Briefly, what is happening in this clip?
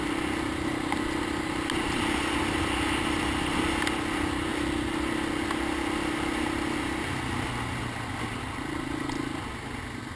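Honda ATC250ES Big Red three-wheeler's single-cylinder four-stroke engine running under way at a steady speed.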